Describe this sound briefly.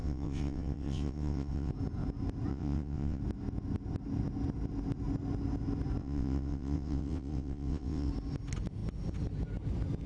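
Airliner cabin noise on descent: a steady rumble of engines and airflow with a constant low drone and a faint high whine running through it.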